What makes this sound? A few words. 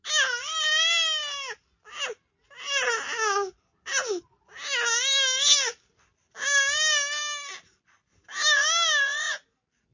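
baby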